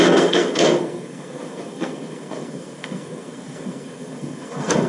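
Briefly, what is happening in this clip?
Stepladder being climbed down, folded and carried: a few knocks as it is stepped down.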